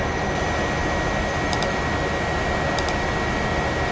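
Two faint computer mouse clicks, a little over a second apart, over a low steady hiss with a thin high whine.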